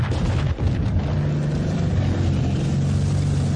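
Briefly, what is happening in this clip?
Truck-mounted multiple rocket launchers firing a salvo, with the rockets striking along a shore.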